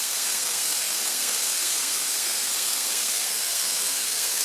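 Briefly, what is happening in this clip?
Atlas Copco ZR200 two-stage oil-free rotary screw air compressor running loaded at about 7 bar, a steady, unbroken high hiss.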